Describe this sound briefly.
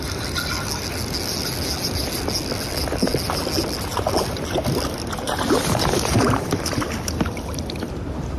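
A hooked trout splashing at the water's surface as it is reeled in toward the landing net.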